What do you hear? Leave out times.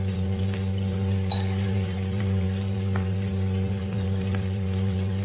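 Steady low electrical hum with faint hiss.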